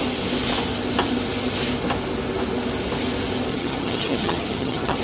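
Vegetables sizzling in a hot non-stick pan while a spatula stirs and tosses them, with a steady hiss and scattered light scrapes and taps of the spatula on the pan.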